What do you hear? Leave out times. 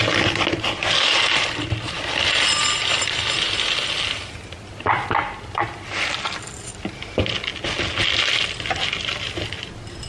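Rolled oat flakes poured into a drinking glass with a long rustling pour, among clinks of glass and a ceramic bowl on a countertop. Several sharp knocks come later.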